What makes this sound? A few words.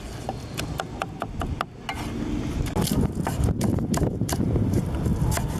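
cleaver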